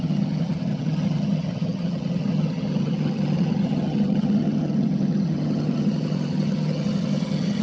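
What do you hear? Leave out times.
A 2015 BMW S1000RR's 1000cc inline-four engine idling steadily through an aftermarket Werkes USA slip-on exhaust.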